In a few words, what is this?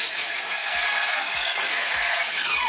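mitre saw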